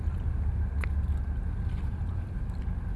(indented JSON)
{
  "title": "Huangpu River, Shanghai - Ship",
  "date": "2013-11-29 13:45:00",
  "description": "Standing beside the river, And from the sound of the river boat, Binaural recording, Zoom H6+ Soundman OKM II",
  "latitude": "31.20",
  "longitude": "121.49",
  "altitude": "8",
  "timezone": "Asia/Shanghai"
}